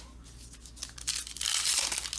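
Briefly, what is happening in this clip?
Foil wrappers of Donruss Elite football card packs crinkling as they are handled, with scattered light clicks and rustles.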